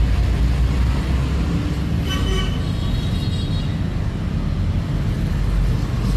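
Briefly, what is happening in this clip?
Steady low engine rumble.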